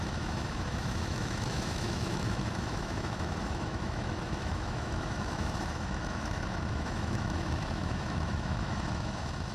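RS-25 hydrogen-oxygen rocket engine firing on a test stand, heard from a distance as a steady, even roar with a deep rumble.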